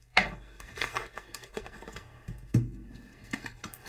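Small cardboard trading-card box being opened and handled: light rustling and clicking, with two sharper knocks, one about a third of a second in and one near three seconds.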